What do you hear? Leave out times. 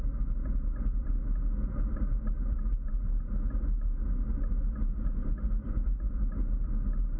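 Steady wind rush and rumble over a handlebar-mounted GoPro on a road bike riding at speed, with tyre and road noise underneath.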